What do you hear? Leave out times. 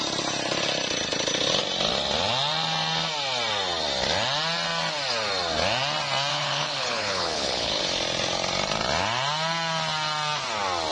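Stihl two-stroke chainsaw running throughout while cutting teak, its engine pitch repeatedly rising and falling in surges as it is revved and loaded.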